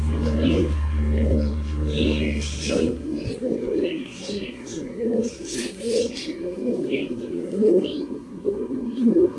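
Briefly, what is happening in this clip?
Birds calling.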